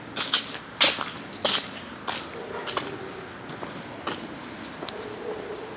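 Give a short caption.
Steady high-pitched chorus of insects, with irregular footsteps on asphalt and a few sharper knocks.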